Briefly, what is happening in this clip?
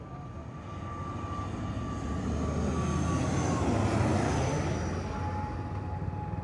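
Twin-engine turboprop airliner passing low overhead on landing approach.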